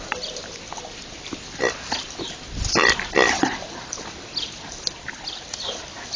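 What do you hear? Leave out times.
A grey toy pig grunting in short oinks as a German Shepherd squeezes it with its mouth and paws.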